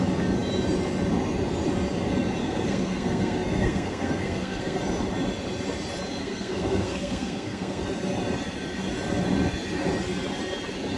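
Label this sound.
freight train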